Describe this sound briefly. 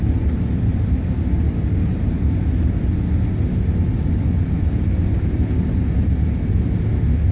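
Airbus A380 cabin noise in the climb after takeoff: a steady low rumble of the turbofan engines and airflow, heard inside the cabin beside the wing, with a faint steady whine above it.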